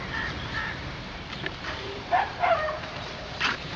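Steady outdoor background noise with a few short distant animal calls, two of them about two and a half seconds in.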